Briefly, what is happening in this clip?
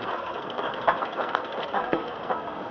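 Steady mechanical running noise of an underground station, with a few sharp clicks and knocks.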